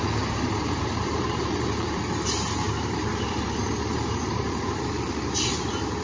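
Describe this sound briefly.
A fire engine's diesel engine rumbles as it pulls out.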